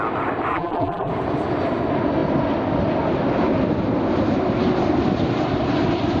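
Jet engines of a Swiss Airbus A330-300, Rolls-Royce Trent 700s, on final approach. They make a steady roar with a droning hum underneath.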